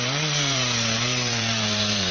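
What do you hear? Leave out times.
Stihl 066 two-stroke chainsaw cutting into a big oak log at full throttle.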